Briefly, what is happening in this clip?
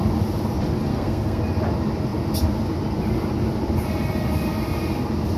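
Docklands Light Railway train running along the track, heard from inside the car: a steady low rumble of wheels and motors.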